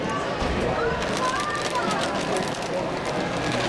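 Indistinct background voices of other people over a steady wash of crowd noise.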